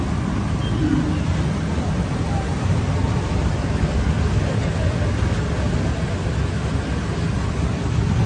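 Muddy floodwater rushing through a street in heavy rain, a steady, unbroken rush of noise.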